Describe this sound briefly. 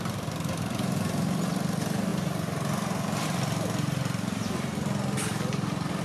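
Motorbike engine running steadily as it passes by, a low hum over outdoor background noise.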